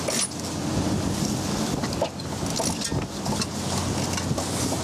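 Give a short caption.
Wind buffeting the microphone aboard a sailboat under way, over a steady low drone, with scattered clicks and knocks from the boat.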